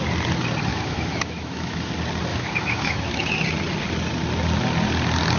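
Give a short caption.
Engines of a field of rental racing karts running around the track, a mix of buzzing engines with high whines that rise and fall.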